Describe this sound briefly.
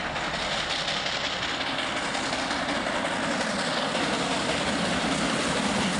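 LNER A4 three-cylinder Pacific steam locomotive 60019 Bittern and its train approaching and running through at speed.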